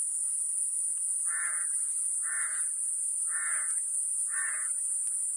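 A crow cawing four times, about a second apart, over the steady high-pitched buzz of Iwasaki grass cicadas (Mogannia minuta) singing.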